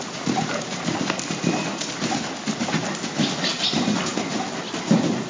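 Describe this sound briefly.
Hoofbeats of a barefoot Swedish Warmblood gelding moving under saddle on sand arena footing: a run of soft, irregular thuds.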